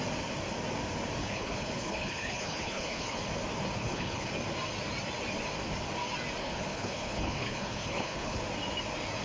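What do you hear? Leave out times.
Steady background noise, an even hiss with low rumble.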